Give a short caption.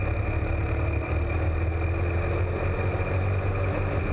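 Onboard sound of a Florida Spec Modified sling-shot dirt race car's engine at racing speed.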